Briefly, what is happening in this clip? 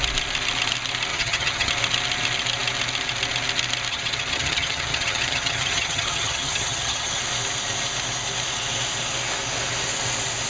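A vacuum cleaner running steadily, its wand held to the intake of a LEGO three-cylinder vacuum-powered engine, with the suction driving the engine's plastic pistons and crank. A steady motor whine and rush of air.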